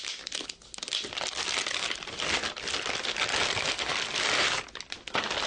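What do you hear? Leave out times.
Clear plastic bag crinkling as a power supply is slid out of it by hand.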